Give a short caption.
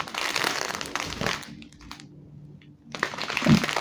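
Small plastic bags of diamond painting resin drills crinkling as they are handled and shuffled.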